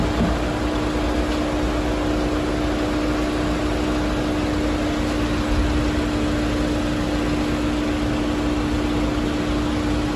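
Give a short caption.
Steady road and engine noise heard from inside a moving vehicle.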